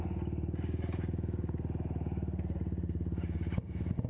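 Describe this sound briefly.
Motorcycle engine running as the bike rides along a street, heard from the rider's own seat.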